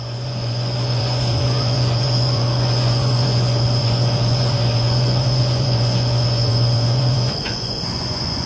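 Crickets trilling steadily at a high pitch, fading in at the start. Under them a low steady hum cuts off about seven and a half seconds in.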